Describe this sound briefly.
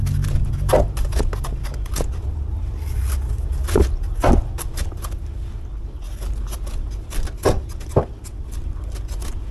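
Green papaya being peeled and shaved with a small orange-handled knife: irregular scraping strokes and sharp clicks of the blade.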